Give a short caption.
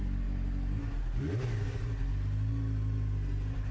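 Street sports bike's engine revved hard and held at high revs for long stretches, dipping and rising again several times, as the bike works on hard field soil.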